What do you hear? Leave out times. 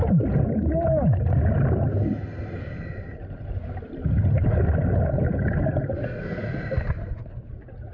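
Scuba regulator breathing heard underwater: rumbling, gurgling exhaled bubbles in three long stretches, each of the two pauses between them filled by a short hiss of inhalation through the regulator.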